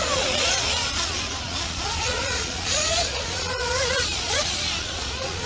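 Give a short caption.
Several nitro-engined 1/8-scale RC off-road cars running laps, their small engines buzzing and rising and falling in pitch as they accelerate and back off.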